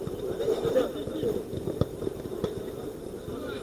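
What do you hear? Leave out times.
Football players shouting and calling to each other during play, with a few sharp knocks.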